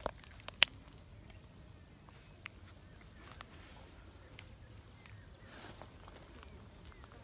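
Footsteps on a rough dirt path, scattered crunches and clicks with a sharper click about half a second in, over steady insect chirping, a high call pulsing evenly about three times a second.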